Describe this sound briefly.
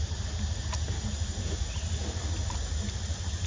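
Outdoor forest ambience: a steady high insect drone with a constant low rumble underneath and a few faint clicks.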